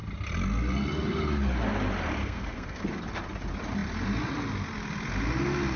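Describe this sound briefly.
Small cargo truck's engine running under load and revved up and back down several times.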